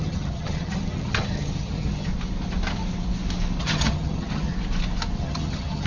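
Steady low hum of supermarket refrigerated display cases, with scattered light clicks and rattles.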